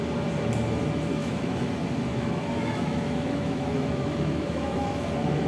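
Steady room ventilation hum and hiss, with a faint steady whine held throughout.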